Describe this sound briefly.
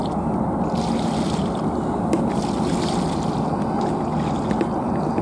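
Steady low outdoor noise of wind and water on a marsh.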